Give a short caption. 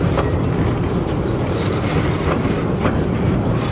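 Freight train of tank wagons rolling past: a steady rumble of steel wheels on the rails, with repeated clacks as the wheels cross the rail joints.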